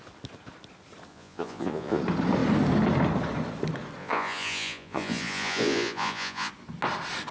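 A sliding lecture-hall blackboard is pushed up along its rails, a loud rumble of about two and a half seconds starting one and a half seconds in. Then comes chalk on the board: sharp taps and scratchy strokes as a diagram is drawn.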